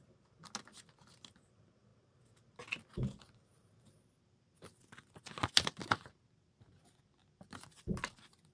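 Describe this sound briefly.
Unboxing sounds from a fountain-pen box: a paper leaflet and the cellophane wrapping of ink cartridges rustling and crinkling in short bursts, with three dull knocks of the cardboard box being handled.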